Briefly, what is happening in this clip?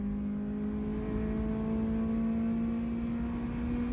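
Honda Civic Type R EP3's 2.0-litre four-cylinder engine, heard from inside the cabin at track speed over a steady low drone.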